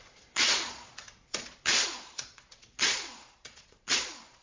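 Cordless impact wrench run in four short bursts about a second apart, each starting sharply and dying away, spinning out the valve body bolts of an automatic transmission.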